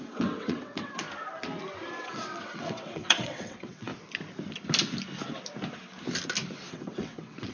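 Scattered knocks and clicks of a handheld phone being carried on the move, with footsteps and faint children's voices in the background.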